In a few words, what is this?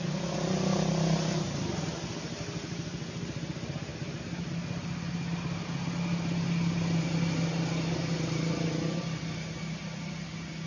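vehicle engine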